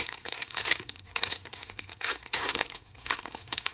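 Crinkling and rustling of a plastic trading-card pack wrapper as the cards are handled, in irregular bursts, loudest just after the start.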